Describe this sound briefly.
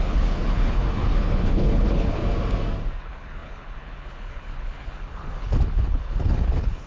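Street traffic heard from inside a moving car: engine and road noise with motorcycles passing close by. The sound changes abruptly several times.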